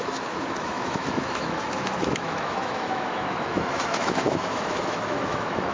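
Feral pigeons cooing now and then, a few short low calls over steady background noise.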